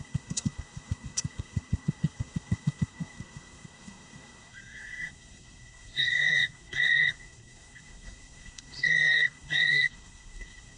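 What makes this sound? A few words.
hawk-eagle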